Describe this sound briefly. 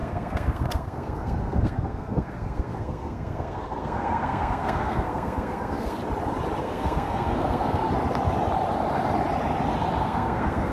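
Street traffic rumble with wind buffeting the microphone.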